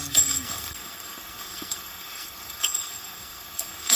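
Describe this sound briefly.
Small sharp metal clicks of a wire T-post clip being fastened around barbed wire and a steel T-post.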